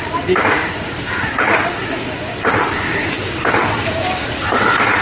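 Five sharp taps about a second apart, with faint calls from players in between.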